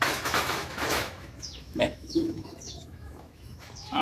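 Birds calling: short, high, falling chirps and a low cooing note about two and a half seconds in, after a brief rustle at the start.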